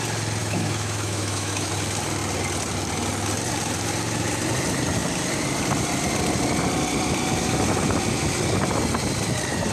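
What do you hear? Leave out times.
Motorbike being ridden: the engine runs steadily under wind and road noise, its pitch rising and falling with the throttle.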